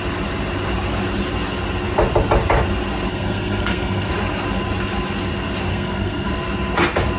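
Steady hum of a commercial kitchen exhaust hood fan, with a few light clicks and taps about two to three seconds in and one sharp knock near the end, as containers, utensils and the sauté pan are handled on the stainless range.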